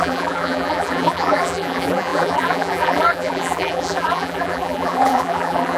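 Crowd chatter: many voices talking over one another at once, steady throughout, with no single speaker standing out.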